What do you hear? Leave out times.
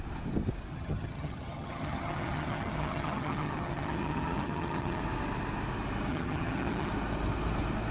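Renault Premium 460 tractor unit's six-cylinder diesel engine running as the truck manoeuvres at low speed.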